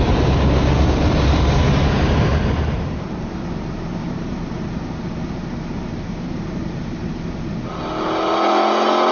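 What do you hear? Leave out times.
Fire truck siren wailing, sweeping down in pitch.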